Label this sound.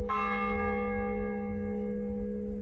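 church bell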